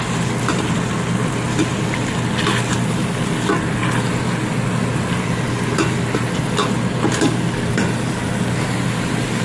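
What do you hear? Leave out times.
Cubed chicken breast sizzling as it browns in hot oil in an Instant Pot's stainless steel inner pot on sauté. A silicone spatula stirring the meat knocks and scrapes against the pot in about ten scattered clicks.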